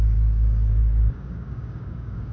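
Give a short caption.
Steady low rumble inside a Shinkansen passenger car, with a few faint clicks.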